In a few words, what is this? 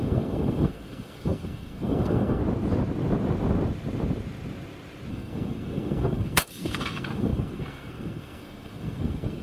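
shotgun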